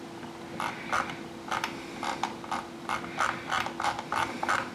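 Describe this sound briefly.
A run of short, irregular clicks from a computer mouse being clicked and scrolled, over a steady faint hum.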